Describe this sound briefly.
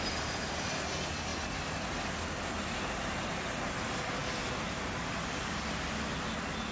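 Loud, steady engine and traffic noise, with voices faintly in the background.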